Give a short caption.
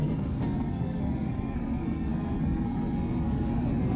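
Mitsubishi Lancer Evo 6.5 WRC rally car's turbocharged four-cylinder engine running hard at speed on a gravel road, heard from inside the cabin, mixed with a steady rumble of tyres and gravel.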